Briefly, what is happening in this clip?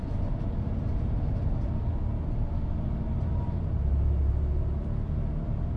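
Cummins ISX12 diesel of a commuter coach pulling away and accelerating.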